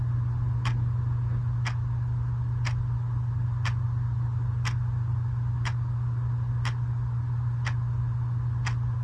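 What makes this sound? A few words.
clock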